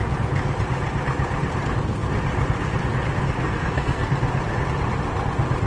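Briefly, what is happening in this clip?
Vintage John Deere two-cylinder tractor engine running at a low, steady speed as the tractor drives slowly past, with an even, pulsing beat.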